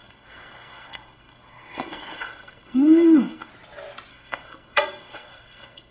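Chopsticks stirring through stew and knocking against an electric skillet, with a sharp clack about four and a half seconds in. The loudest sound is a short hummed "mm" that rises then falls, about three seconds in.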